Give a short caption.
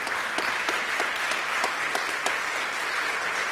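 A large theatre audience applauding steadily.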